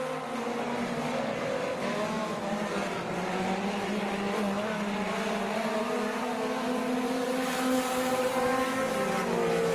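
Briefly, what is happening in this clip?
A pack of four-cylinder mini-stock race cars racing, their engines revving up and backing off in long rising and falling sweeps as they go around the oval.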